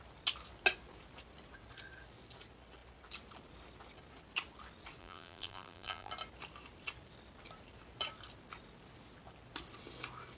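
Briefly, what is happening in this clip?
Close-miked chewing and mouth sounds of someone eating bacon, scrambled eggs and biscuits: short sharp clicks and smacks scattered throughout.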